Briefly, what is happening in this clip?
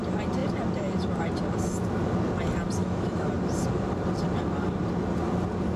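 Steady road and tyre noise with engine hum inside the cabin of a 2011 VW Tiguan cruising at highway speed, even in level throughout, with a few faint short clicks.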